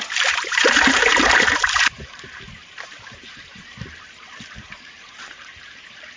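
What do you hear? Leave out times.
Thin jet of spring water spouting from a spout in a tree trunk and splashing onto hands and ground.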